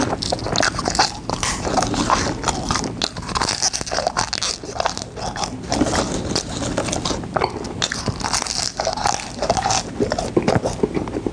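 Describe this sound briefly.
Close-miked chewing and crunching of cola-flavoured popping candy: a dense, irregular run of sharp crunches and clicks.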